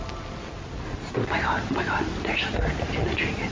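A woman whispering softly in short broken phrases, with one short thump a little before three seconds in.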